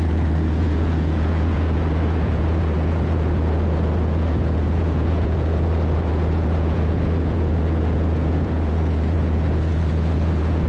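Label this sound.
aircraft engine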